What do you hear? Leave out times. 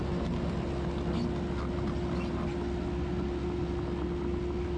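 Cat 308 mini excavator running hard, a steady hydraulic whine over the diesel engine.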